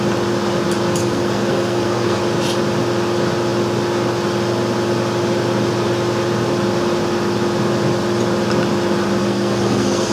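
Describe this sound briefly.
Dell Precision 360 Pentium 4 desktop computer running: a steady fan whir with a low, even hum.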